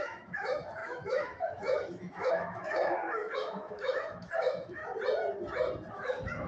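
Dogs barking in a shelter kennel block: short barks follow one another several times a second and overlap, with no break.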